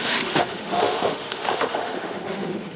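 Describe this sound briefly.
Arrma Typhon 6s electric 1/8-scale RC buggy with a Castle brushless motor, driven fast over grass and dirt.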